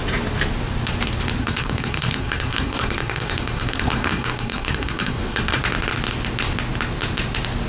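Long fingernails tapping rapidly on a small cardboard box: a quick, irregular patter of light, crisp clicks that stops about seven and a half seconds in.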